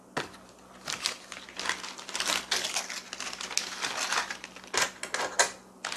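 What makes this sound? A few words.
plastic bag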